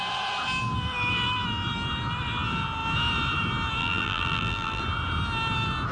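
Film soundtrack of a man falling through the air: a steady rushing-wind rumble, with several long sustained high tones held over it.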